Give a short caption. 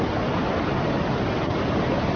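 Fast-flowing stream rushing over rock, a steady rush of water close to the microphone.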